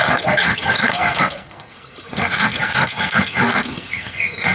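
Stone muller scraping and crushing puffed rice on a flat stone grinding slab (shil-nora), in rapid rasping back-and-forth strokes. The strokes pause for about half a second near the middle, then resume.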